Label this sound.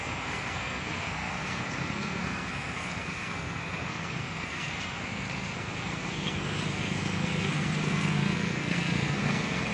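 dump truck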